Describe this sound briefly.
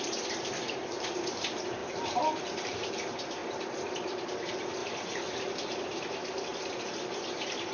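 Shower spray running steadily into a bathtub and onto a wet cat lying in it, a constant water hiss with a few sharper splashes spread through it.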